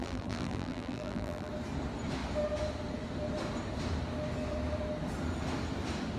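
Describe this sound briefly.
London Underground S Stock train moving slowly along the platform.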